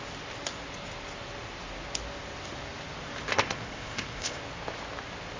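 Plastic screw cap of a gallon jug of muriatic acid being twisted open: a quick cluster of clicks about three and a half seconds in, the loudest sound. Before and after it come a few scattered small clicks and rustles from gloved hands.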